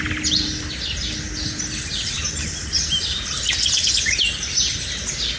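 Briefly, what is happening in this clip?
Several songbirds singing and chirping faintly, in overlapping short trills and calls, over a low background hush.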